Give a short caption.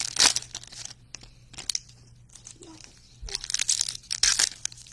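Foil trading-card pack wrappers being torn open and crinkled in hand, in three short crackly bouts.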